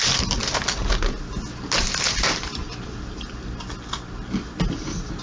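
Thin plastic snack wrapper crinkling as a hand digs in and pulls out ladyfinger biscuits. There are two bursts of crackling, the second about two seconds in, then only faint small rustles and clicks.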